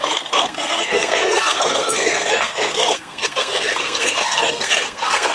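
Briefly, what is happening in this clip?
Hand-cranked coffee mill grinding coffee beans.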